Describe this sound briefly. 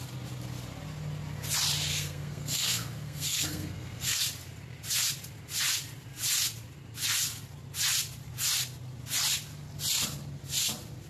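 A broom sweeping water and wet leaves across a wet concrete floor.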